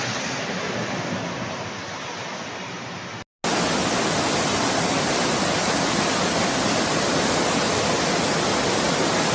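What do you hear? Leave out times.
Floodwater rushing down a street in a steady, loud, even rush.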